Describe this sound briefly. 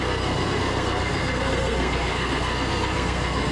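Car engine idling steadily.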